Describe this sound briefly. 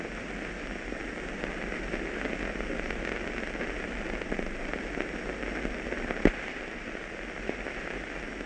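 Hiss and crackle of a worn 1930s optical film soundtrack.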